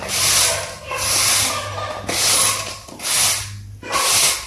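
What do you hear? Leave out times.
Push broom sweeping dust and rubble across a bare concrete floor.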